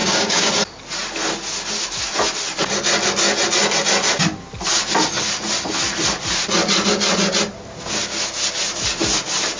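Brass-bristle brush and fine steel wool scrubbing back and forth along the grain of a wooden table top wet with chemical stripper, lifting the last of the old finish out of the grain. Quick rasping strokes with a few short breaks.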